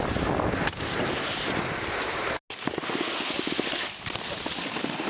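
Snowboards scraping and chattering over snow, a dense crackling rush, with wind buffeting the microphone. The sound cuts out briefly twice, about two and a half seconds in and near the end.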